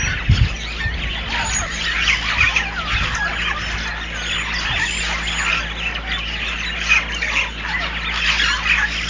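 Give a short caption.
A dense outdoor chorus of many birds calling, chirping and squawking together without a break.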